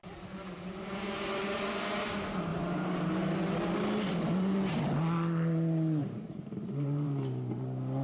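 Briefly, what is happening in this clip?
Rally car engines at full throttle on a gravel stage. First a BMW 3 Series (E46) rally car revs hard, its pitch climbing and dropping sharply through quick gear changes.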